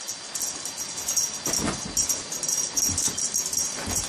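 A small dog playing after a wand toy on carpet, with light metallic jingling throughout and a short, louder low sound about two seconds in.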